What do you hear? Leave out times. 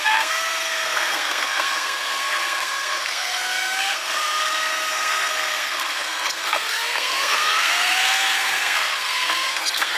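A car's engine and road noise from inside the cabin, played back many times too fast. The engine becomes a high-pitched whine that wavers slowly up and down with the revs, over a steady hiss.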